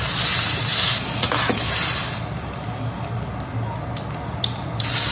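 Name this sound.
frying food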